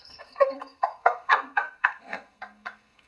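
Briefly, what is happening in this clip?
People laughing: a laugh sliding in pitch that trails off.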